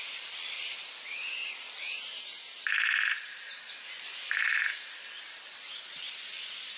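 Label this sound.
frog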